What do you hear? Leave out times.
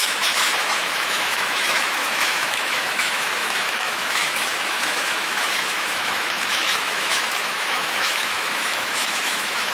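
Steady rain falling.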